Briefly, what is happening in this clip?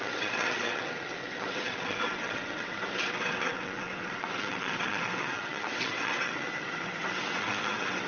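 Sheet-fed offset printing press running while it prints non-woven carry bags: a steady mechanical clatter of rollers and gripper bars, with repeated sharp clicks over a low hum.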